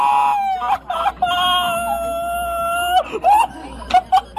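A person screaming: two long, steady, high-pitched shrieks, the second held for nearly two seconds, then a few short sharp yelps near the end.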